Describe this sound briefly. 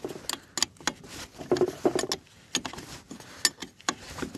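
Metal hand tools clicking and clinking at an irregular pace as nuts are turned by hand on a trailer brake assembly, with a few louder, busier stretches.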